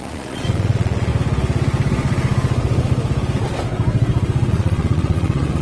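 Motorcycle engine running close by, with a fast, even firing beat; it gets louder about half a second in and then holds steady.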